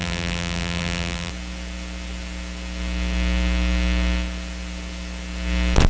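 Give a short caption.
Steady electrical mains hum with a stack of overtones, heard where the lecture audio has dropped out.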